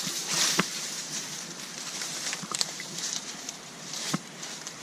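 Dry grass and brush rustling and crackling as a rappeller's body and feet push through it on reaching the bottom of the rope, with a few sharp snaps of twigs or stems.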